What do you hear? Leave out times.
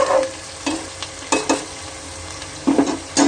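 Sliced onions and curry leaves frying in hot oil in a pot, a steady sizzle as they are browned for a tadka. A ladle stirs them, scraping and knocking against the pot several times.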